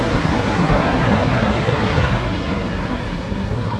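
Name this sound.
surf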